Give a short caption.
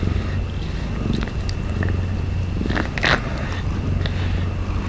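Domestic cat purring steadily while having its head scratched.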